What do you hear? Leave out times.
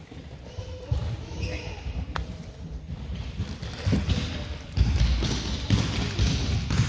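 A volleyball bouncing a few times on a hardwood gym floor, irregular dull thumps with some echo, under faint voices.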